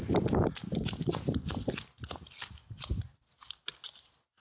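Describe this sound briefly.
Someone running with a phone in hand.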